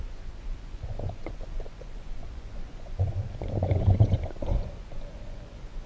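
Muffled underwater rumbling of water moving around a submerged camera. It swells briefly about a second in and again, more strongly, between about three and five seconds in.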